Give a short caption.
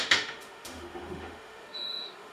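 Sharp clicks and pops from a carbon-steel frying pan with merguez sausages heating on the hob.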